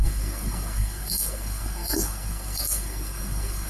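Three computer mouse clicks, about a second apart, over a steady low hum.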